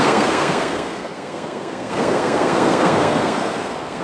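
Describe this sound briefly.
Baltic Sea waves washing onto the shore.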